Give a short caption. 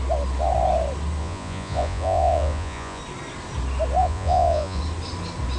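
Spotted dove cooing over and over, in short phrases of two or three soft, low coos.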